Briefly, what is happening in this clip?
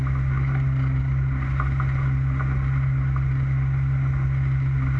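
Motorboat engine running steadily at cruising speed, a constant low drone with some water and wind hiss over it.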